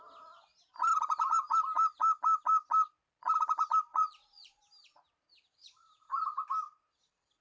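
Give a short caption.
Zebra dove (perkutut) singing.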